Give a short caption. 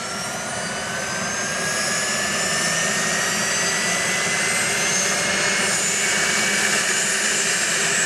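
Eurocopter AS 365 Dauphin helicopter starting up.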